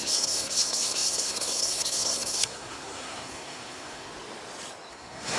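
Rainforest insects buzzing in a steady high hiss, which cuts off abruptly about two and a half seconds in, leaving quieter forest ambience; a short rustle comes near the end.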